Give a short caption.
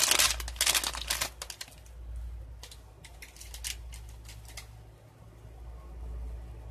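Shiny foil wrapper of a blind-box vinyl mini figure crinkling as it is handled and opened.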